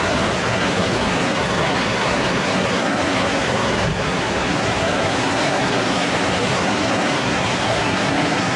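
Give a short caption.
Benham Falls on the Deschutes River: whitewater cascading through a rocky channel, a steady, unbroken rush of water.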